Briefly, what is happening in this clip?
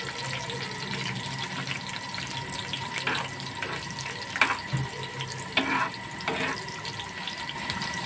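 Sliced onions and whole red chillies frying in hot oil for a baghar (tadka), sizzling steadily, with a spoon clicking and scraping against the metal pan now and then. The onions are still frying on their way to brown.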